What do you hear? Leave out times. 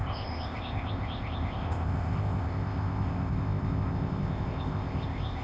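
Outdoor ambience.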